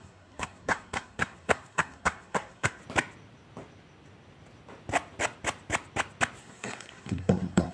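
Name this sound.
cat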